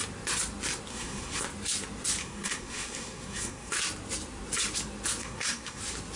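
A deck of tarot cards being shuffled by hand: a dozen or so sharp, irregularly spaced card slaps and snaps.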